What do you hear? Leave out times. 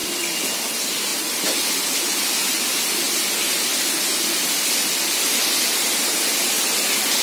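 Water gushing and spraying from a broken water main, a steady hissing rush.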